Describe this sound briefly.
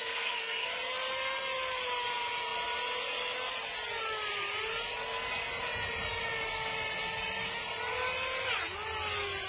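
Handheld electric planer running against a horse's hoof, trimming the hoof wall.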